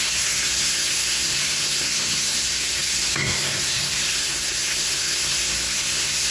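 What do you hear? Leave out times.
Battered chicken and conch frying in hot oil in a shallow pan, a steady sizzle, with a few sharp clicks of a metal spatula against the pan.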